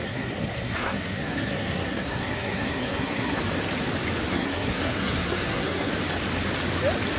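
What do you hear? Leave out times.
Small waves washing steadily onto the shore of a sandy beach.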